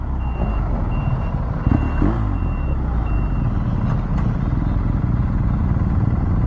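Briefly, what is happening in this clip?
Motorcycle boxer-twin engine running under way with wind and road noise at the rider's position, engine speed swelling and dropping several times as it is throttled and eased off.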